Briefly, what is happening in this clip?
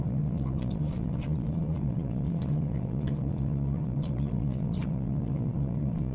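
Close-up mouth sounds of a man biting and chewing fried chicken: scattered small crunches and smacks over a steady low hum in the car's cabin.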